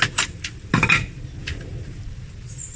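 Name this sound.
wood pieces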